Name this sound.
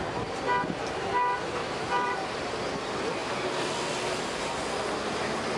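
car horn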